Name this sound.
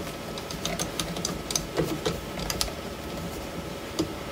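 starter motor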